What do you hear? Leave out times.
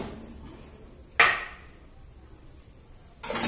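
Aluminium baking trays clanking and scraping onto an oven's metal wire rack in a series of sharp metallic clatters.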